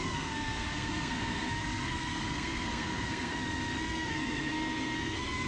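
Brushless motors and propellers of a CineLog35 cinewhoop FPV drone, heard from the GoPro mounted on it: a loud, steady whine holding nearly one pitch while cruising, over a rushing noise of prop wash and wind. The pitch lifts slightly at the start and dips briefly near the end as the throttle changes.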